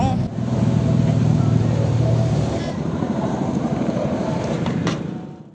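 After a brief last word of speech, a steady low outdoor rumble of wheels on pavement, with one sharp knock about five seconds in, fading out just before the end.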